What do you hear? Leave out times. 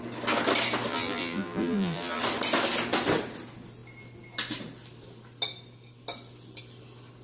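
Metal fork clinking and scraping on a ceramic plate while eating, in short scattered clicks.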